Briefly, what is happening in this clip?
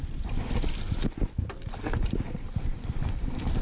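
A TSW Jump mountain bike rolling over a rocky singletrack: irregular knocks and clatter as the tyres strike stones and the bike rattles, over a steady low rumble.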